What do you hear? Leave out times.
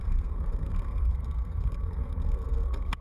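Steady, loud rumble and rattle of a dog-pulled kick scooter rolling fast over a rough dirt trail, mixed with wind buffeting the microphone, with an occasional knock as the wheels hit bumps.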